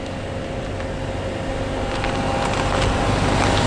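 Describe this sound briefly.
A Kia Ray turbo petrol car driving up and past on a narrow, icy road.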